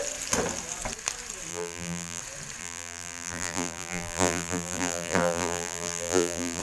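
Chopped onion sizzling as it fries in oil in a nonstick pan, with a steady hiss. A steel spoon stirring it clicks and scrapes against the pan roughly once a second.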